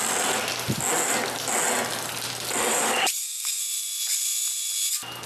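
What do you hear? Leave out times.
Electric drum-type drain-cleaning machine running, with a steady motor hum and the steel snake cable rattling and whirring as it is fed by hand into a clogged drain cleanout.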